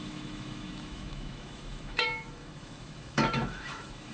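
Meat sizzling steadily in a hot pan. About two seconds in comes a sharp, ringing clink of a metal utensil against cookware, and two more follow near the end.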